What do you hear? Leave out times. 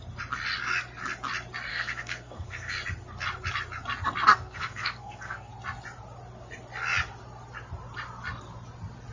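A flock of domestic ducks quacking and chattering in short, irregular calls, with a few louder quacks standing out.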